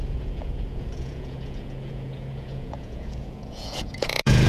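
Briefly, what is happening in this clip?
Wind buffeting a handheld camera's microphone outdoors.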